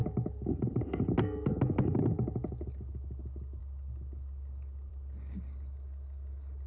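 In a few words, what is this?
handling noise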